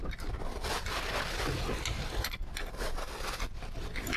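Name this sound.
wind and water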